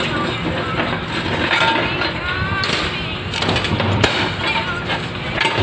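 Metal clinking and knocking as parts of a rusted electric stove are handled and the sheet-metal housing is moved, with one sharp knock about four seconds in. Voices in the background.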